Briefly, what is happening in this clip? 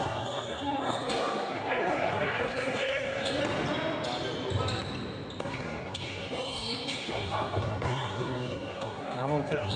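Basketball bouncing on a gym's hardwood floor during play, with the shouts and talk of players and spectators echoing in a large hall.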